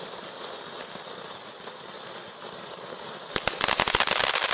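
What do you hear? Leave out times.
Cosmos Stjernetårnet fountain firework hissing steadily as it sprays sparks.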